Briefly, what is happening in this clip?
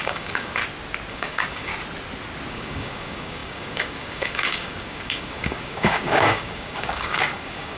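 Scattered light clicks and rustles of hands handling MRE food pouches and crackers on the table.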